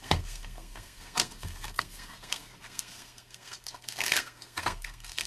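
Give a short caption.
Clear plastic shrink-wrap being torn and crinkled off a trading-card box, as scattered faint crackles with a few louder rustles.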